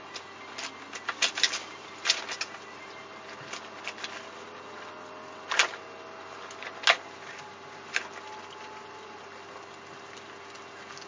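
Guinea pigs scurrying and rummaging in wood shavings and hay, played at four times speed: a scattering of sharp rustling clicks and scrapes, the loudest right at the start and a cluster around one and a half seconds in and again between five and a half and eight and a half seconds in, over a faint steady hum.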